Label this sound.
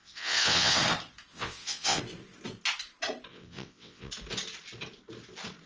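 drill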